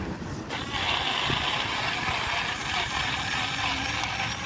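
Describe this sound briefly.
Low traffic rumble.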